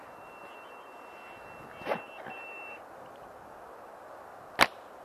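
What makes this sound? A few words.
airsoft rifle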